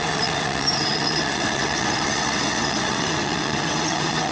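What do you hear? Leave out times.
Caterpillar D9G crawler dozer working, its turbocharged six-cylinder diesel running steadily under load.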